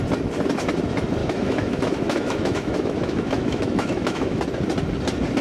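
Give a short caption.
Class 37 diesel locomotive 37109's English Electric V12 engine working hard under power, heard from an open window of a coach behind it, with the carriage wheels clattering over rail joints.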